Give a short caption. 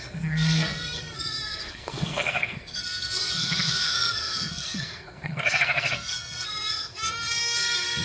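Zwartbles sheep and lambs bleating again and again: long, high, wavering calls with a few short low ones between them. These are ewes and lambs calling to find each other after a lamb was left behind.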